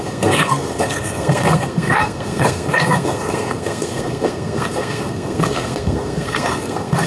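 Steel trowel scraping and tapping wet mortar on brick, a run of irregular scrapes and knocks, sharpest about one and a half to two and a half seconds in.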